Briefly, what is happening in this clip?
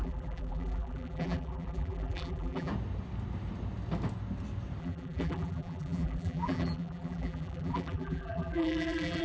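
JR West 223 series electric train running along the line, heard from on board: a steady low rumble with regular clicks of the wheels passing over rail joints.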